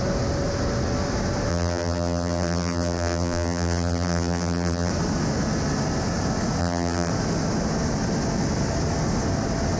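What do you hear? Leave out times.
Spec Racer Ford (SRF3) race car at speed, heard from the open cockpit: the engine note climbs several times and drops back between, as the car accelerates and slows through the corners, over a constant rush of wind and road noise.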